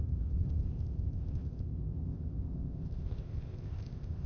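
Steady low rumble of wind buffeting the microphone over open water, with faint light ticks.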